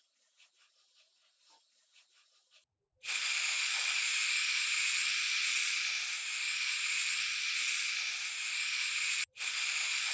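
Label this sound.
spray paint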